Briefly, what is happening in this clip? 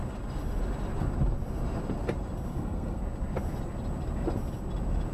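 Steady rumble of road and engine noise inside a car driving at highway speed, with a few faint ticks.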